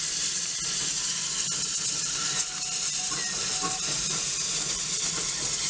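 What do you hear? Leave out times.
Victorian Railways J-class steam locomotive J549 moving slowly.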